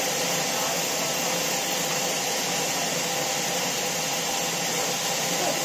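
Sawmill band saw running steadily and loudly as a big log on the carriage is fed through the blade.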